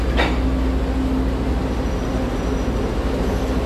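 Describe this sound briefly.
Freight train of loaded ballast hopper wagons rolling past close by: a steady rumble of wheels on rail.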